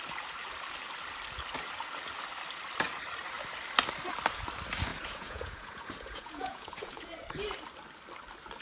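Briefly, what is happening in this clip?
Meltwater trickling under partly melting ice on a frozen waterfall, with a few sharp strikes of crampons and ice axe into the soft ice and some brief vocal sounds.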